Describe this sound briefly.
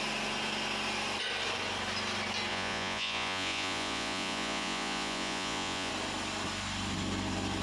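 Folding labeling machine for hoses running: a steady hum.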